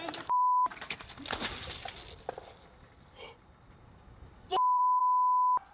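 Two censor bleeps: a steady single-pitch tone, once briefly and once for about a second, each replacing the sound beneath it. Fainter outdoor noise fills the gaps between them.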